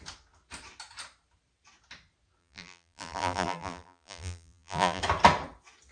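Light metal clicks and scrapes of an Allen wrench working the set screw under a toilet paper holder post, loosening it. They come in short scattered ticks at first, then two louder bursts of knocking and rubbing, about three and a half and five and a half seconds in, as the hand handles the metal post.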